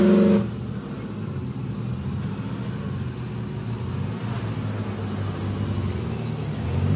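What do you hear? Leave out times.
Suzuki Jimny 4x4 engines revving up and down as the off-roaders work along a muddy trail.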